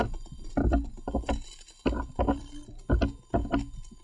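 Calculator keys being pressed one after another, a quick irregular run of plastic taps and clicks as an expression is keyed in.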